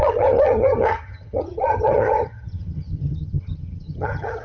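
A dog barking in three short runs of quick, yappy barks, the last near the end, over a low rumble.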